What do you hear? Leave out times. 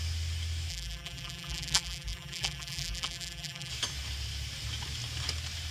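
A mother cat licking a newborn kitten: a few irregular sharp, wet clicks, about six in all, over a steady low hum and hiss.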